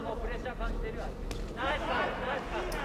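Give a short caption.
A couple of sharp smacks of kickboxing strikes landing, over faint voices shouting in the arena.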